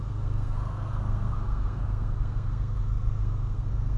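Steady low rumble of a 2008 Volkswagen Polo sedan's engine and running gear, heard from inside the cabin.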